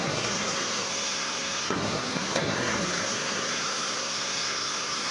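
CNC hydraulic die forging hammer striking hot metal in its die: one blow at the start and two more about two and two and a half seconds in, each a sharp impact. A loud, steady machinery hiss runs underneath.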